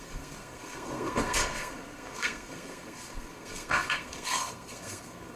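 A few separate knocks and clunks of kitchen handling, the loudest and sharpest a little past three and a half seconds in, as the oven door is shut after the baking sheet comes out.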